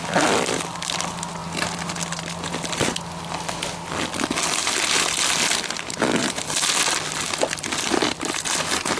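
Hands rummaging through a bag of gear: irregular crinkling and rustling with small clicks, strongest about four and a half to seven and a half seconds in.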